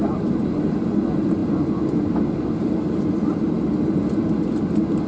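Steady low drone inside the cabin of a Boeing 737-700 taxiing after landing, with its CFM56-7B engines at idle.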